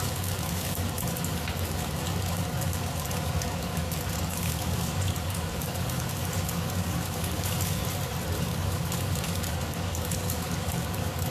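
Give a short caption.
Thin slices of soy-marinated beef sizzling and crackling steadily in butter in a non-stick frying pan.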